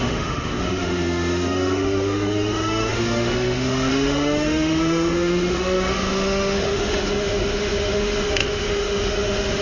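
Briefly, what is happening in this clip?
Go-kart engine heard from the kart itself on a lap, its pitch climbing as it accelerates down the straights and dropping as it slows for the corners.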